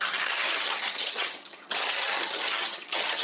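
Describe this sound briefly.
Clear plastic bags full of building-brick parts crinkling and rustling as they are picked up and handled.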